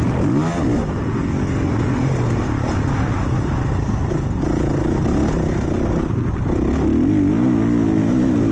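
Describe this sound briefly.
Honda CRF450R's single-cylinder four-stroke engine running hard on a motocross track, its revs rising and falling quickly with the throttle.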